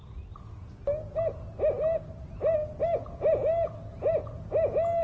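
Barred owl hooting: a rhythmic series of hoots begins about a second in and ends near the end with a long note that slides down in pitch.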